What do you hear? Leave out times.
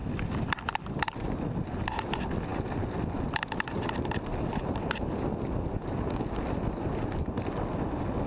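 Wind rushing over the camera microphone and a mountain bike rattling over a rough dirt trail at speed, with frequent sharp clicks and knocks as it hits bumps.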